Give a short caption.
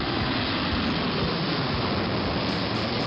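Boeing 737 jet airliner passing low overhead on landing approach, its twin CFM56 turbofan engines making loud, steady jet noise with a deep rumble underneath.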